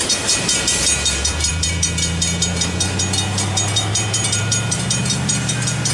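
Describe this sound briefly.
Freight cars rolling through a grade crossing with steady wheel clatter while the crossing bell rings in a rapid, even rhythm.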